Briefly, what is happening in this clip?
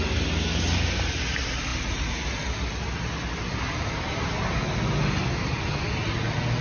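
Road traffic on wet pavement: cars passing with a tyre hiss that swells and fades several times over a steady low rumble.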